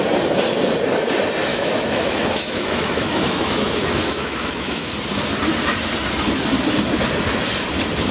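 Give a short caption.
Freight cars of a Norfolk Southern manifest train (covered hoppers, a tank car, gondolas) rolling past close by: a steady rumble and clatter of steel wheels on the rails.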